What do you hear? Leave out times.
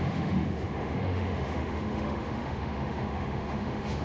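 Cummins ISL9 inline-six diesel of a NABI 416.15 transit bus, heard from on board while the bus is driving.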